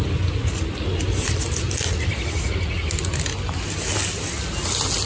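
Wooden dig stick working into forest soil and leaf litter around ramp bulbs: scattered crunches, scrapes and snaps of roots and dirt, over a low steady rumble.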